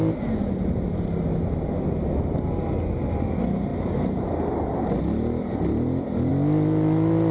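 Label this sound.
ATV engine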